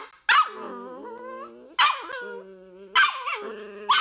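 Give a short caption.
Two puppies, one a red dachshund, play-fighting.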